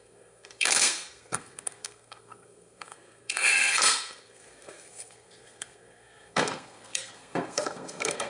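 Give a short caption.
A cordless power tool run in short bursts, driving in the bolts that hold a motorcycle's lower cowl, with light clicks and knocks of bolts, washers and socket being handled.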